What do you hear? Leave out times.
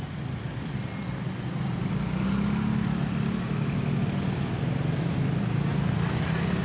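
Busy street traffic: motorcycles and cars passing close by in a continuous stream.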